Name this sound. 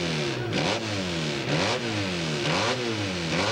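motorcycle engine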